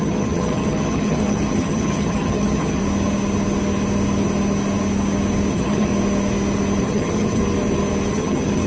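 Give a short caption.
MultiCam 5000-series CNC router milling 3/4-inch aluminum plate with a 1/2-inch single-flute (O-flute) spiral bit: the spindle and cutter run steadily with an even, unbroken tone and a constant cutting noise.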